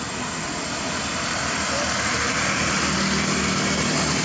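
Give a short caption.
Motor vehicles passing on a nearby road.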